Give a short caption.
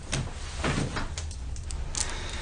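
A steady low hum with a few short, soft knocks and rustles scattered through it.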